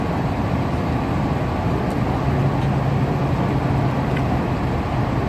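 Steady street and vehicle noise: an engine idling and traffic running, with a low, even hum throughout.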